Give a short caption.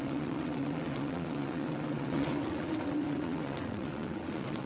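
A fire truck's diesel engine heard from inside the cab while driving. Its pitch rises and falls several times as the truck speeds up and eases off, over a steady road rumble with a few light rattles.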